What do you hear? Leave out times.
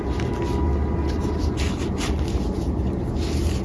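Stitching thread being drawn through leather while a shoe welt is hand-stitched to the insole: faint rubbing and scratching.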